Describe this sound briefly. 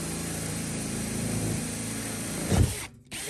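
Drill with a step drill bit boring through a metal wall stud to make the hole for a stud anchor. It starts with a few short bursts on the trigger.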